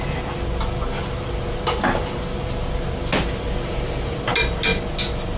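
Copper tamagoyaki pan full of oil heating on a gas stove, giving scattered faint clicks and ticks, about seven in all, the sharpest about three seconds in.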